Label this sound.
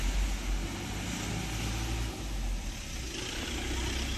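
car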